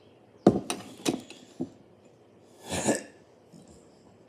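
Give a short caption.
An African grey parrot on top of its cage, pecking and knocking at things there.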